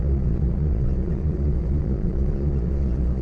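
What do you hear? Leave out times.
Airbus A319 cabin noise while taxiing after landing: a steady, low rumble of the engines at idle and the aircraft rolling along the taxiway.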